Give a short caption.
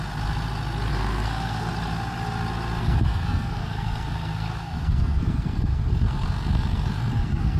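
Kubota tractor's diesel engine running while pushing soil with its front blade, its pitch rising and falling with the load.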